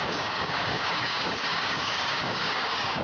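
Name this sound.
freight train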